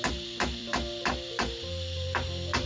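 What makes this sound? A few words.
hammer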